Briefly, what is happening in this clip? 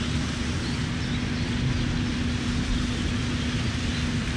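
A passing canal boat's engine gives a steady low hum and rumble.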